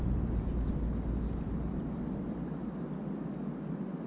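Riverbank ambience: a steady rush of flowing water under a low rumble that fades after about two and a half seconds, with a few short, high bird chirps in the first half.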